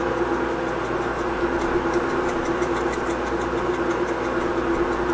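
A steady mechanical hum with a few held tones fills the kitchen, over faint irregular ticking from a cream sauce heating in a skillet on the stove, mostly through the middle.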